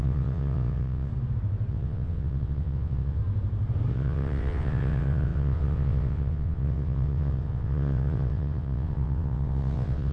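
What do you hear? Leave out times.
Yamaha R25's parallel-twin engine running at low revs in stop-and-go traffic, with about five short rises and falls in revs as the throttle is opened and closed.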